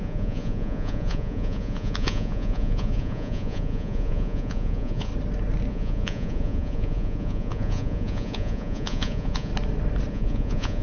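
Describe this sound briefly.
Origami paper crinkling and rustling as hands fold and pinch it into shape: faint, irregular sharp crinkles scattered throughout, over a low steady hum.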